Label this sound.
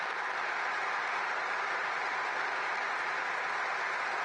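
applause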